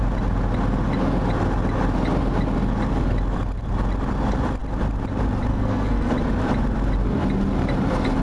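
Freightliner semi-truck's diesel engine running steadily at low speed, heard from inside the cab, with a faint regular ticking over the engine note.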